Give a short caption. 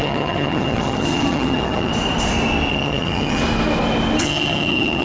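New York City subway train heard through the station.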